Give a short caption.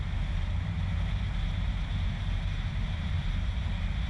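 Car travelling at road speed: a steady, loud rush of wind and tyre noise with a heavy low rumble.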